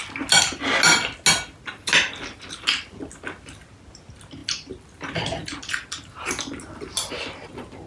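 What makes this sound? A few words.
cutlery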